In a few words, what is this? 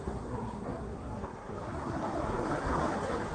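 ocean waves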